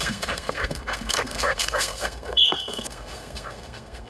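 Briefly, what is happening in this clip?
Dry fallen leaves and brush crunching and rustling underfoot as people and an English setter move through the woods.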